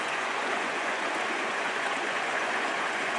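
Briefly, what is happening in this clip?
Rocky mountain brook rushing and splashing over boulders in a steady water rush.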